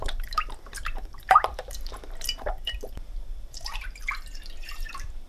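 Lime juice squirted from a plastic squeeze bottle, dripping and splashing into a ceramic bowl, then water poured in from a plastic jug: a rapid, uneven run of drips and splashes.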